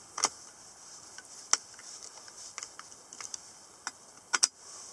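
Hand screwdriver turning screws into a metal seat-release bracket: scattered sharp clicks and fainter ticks of the tip and screws, the loudest about half a second in, near two seconds, and a quick double click near the end, as the screws are drawn snug.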